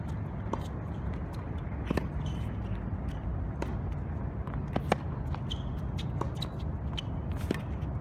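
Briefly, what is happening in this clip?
Tennis rally on a hard court.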